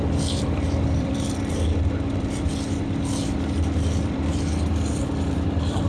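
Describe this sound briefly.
A sailboat's small auxiliary motor running.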